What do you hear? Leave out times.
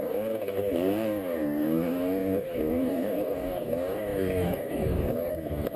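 Vintage motocross bike's engine heard from on board while racing on a dirt track, revving up and down under throttle without a break, its pitch rising and falling constantly.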